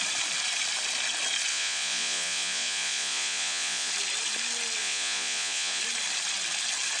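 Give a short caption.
Water gushing steadily from an outdoor tap and splashing onto the ground.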